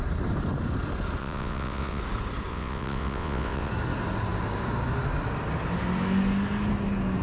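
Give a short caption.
Street traffic: cars and trucks passing on a busy city road, a continuous road-noise hum.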